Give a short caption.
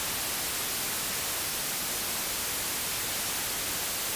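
Loud, steady static hiss like white noise, brightest in the treble, with nothing else heard over it.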